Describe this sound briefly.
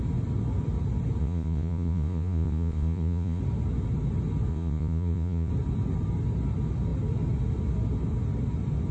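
Steady cabin drone of a high-wing turboprop airliner in flight, heard from a window seat: a heavy low rumble with faint steady tones above it.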